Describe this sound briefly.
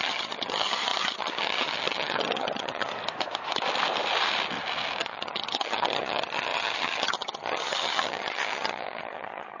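Fireworks going off.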